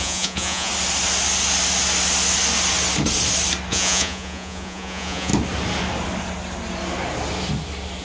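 Carpet steam-cleaning (hot-water extraction) wand spraying and sucking water through the carpet: a loud steady hiss over the machine's low steady hum. About three and a half seconds in, the hiss drops away, leaving a quieter suction noise and the hum.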